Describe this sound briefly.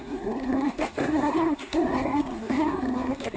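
Puppies play-growling.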